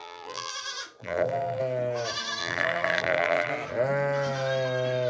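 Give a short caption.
Flock of sheep bleating, many overlapping wavering calls following one another almost without pause, with a few short lulls.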